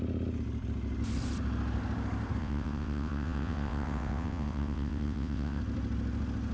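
Motorcycle engine running steadily, picked up by a camera mounted on the bike. A short burst of hiss cuts across it about a second in.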